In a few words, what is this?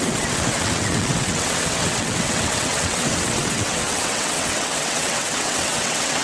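floodwater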